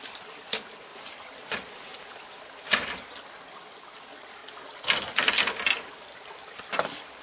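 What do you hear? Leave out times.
Machete blade striking bamboo poles as they are chopped and split.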